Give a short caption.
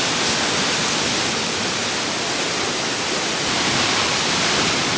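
Sea surf breaking and washing over rocks: a steady rushing that swells and ebbs, and changes abruptly a few times.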